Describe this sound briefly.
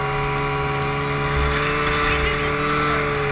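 Snowmobile engine running steadily under throttle.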